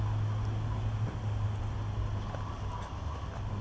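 Steady low hum under a light, even outdoor background noise.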